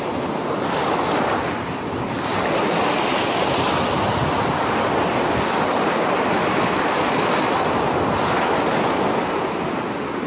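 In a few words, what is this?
ocean waves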